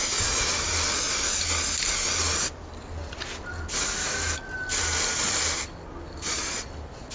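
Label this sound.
spray can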